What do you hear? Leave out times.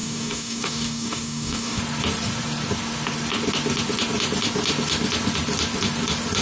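Kitchen knife cutting vegetables on a wooden cutting board: scattered sharp knocks as cucumber and tomato are sliced.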